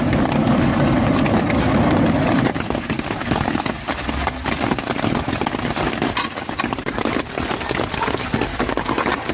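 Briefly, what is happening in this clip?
Cabbage frying in oil in a small camp pan on a gas canister stove: steady crackling and sizzling.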